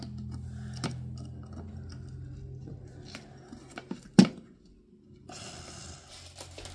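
Small clicks and rustles of jumper wires being handled and pushed into breadboard and Arduino header pins, with one sharper knock just before four and a half seconds in. A low steady hum sits under the first half and fades out.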